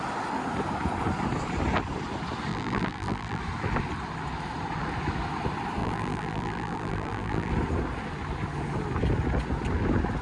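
Wind buffeting the microphone over a steady rush of car traffic on the adjacent road bridge.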